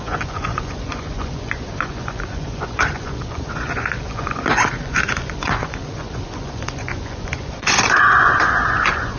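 Clear plastic phone case being handled on an iPhone 13 Pro Max: scattered light clicks and taps of plastic, with a scraping rustle about seven and a half seconds in as the phone is pulled out of the case.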